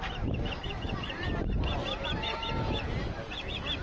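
Rapid runs of short, high honking calls, about five a second in bursts of several, each note rising and falling, over wind rumbling on the microphone.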